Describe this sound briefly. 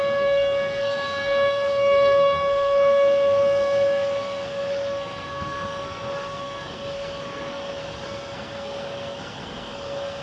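Outdoor tornado warning siren sounding one steady held tone.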